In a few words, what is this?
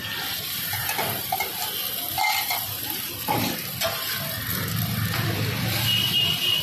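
griddle frying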